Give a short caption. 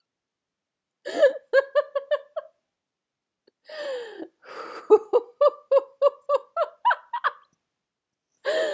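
A person laughing in several short fits of rapid, evenly spaced 'ha-ha-ha' pulses, each fit cut off abruptly by silence.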